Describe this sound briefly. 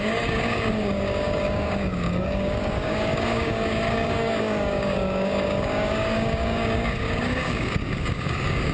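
Minisprint race car's engine at racing speed, heard from the cockpit.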